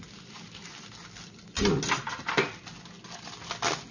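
Metal spoon scraping ice cream out of a paper tub and knocking against a small ceramic bowl: a handful of short scrapes and clinks, the loudest about two seconds in.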